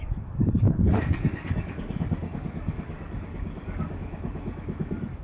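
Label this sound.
engine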